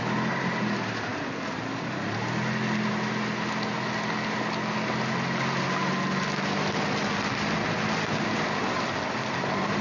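A steady engine hum of a few low tones, strongest from about two and a half seconds in until near the end, over a constant outdoor hiss.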